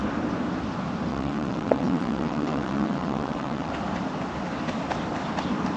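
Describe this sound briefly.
Steady quiet outdoor background noise.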